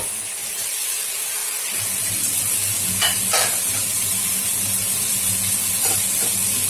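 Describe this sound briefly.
Vegetables, onion and diced turkey frying in an electric multicooker pot. The sizzle is faint.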